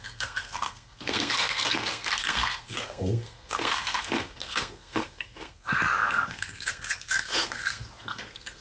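A person crunching and chewing dry Sour Patch Kids cereal, eaten by the handful without milk: many quick, crisp crackles.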